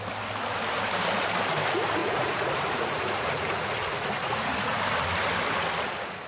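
A steady rushing noise like running water, swelling over the first couple of seconds and fading out near the end, with a faint low hum underneath.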